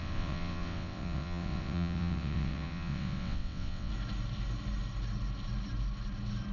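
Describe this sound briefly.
Engine of a vehicle running under way on a climbing mountain road, heard onboard with wind and road noise on the microphone.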